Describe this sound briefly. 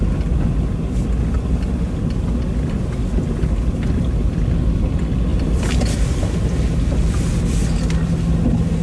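A vehicle driving slowly along a dirt road, its engine and tyres making a steady low rumble.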